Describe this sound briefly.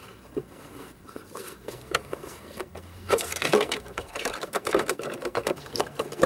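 Hand tool clicking and clinking against metal in irregular bursts with short pauses, as the mounting bolts of a car's auxiliary drive belt plastic cover are undone.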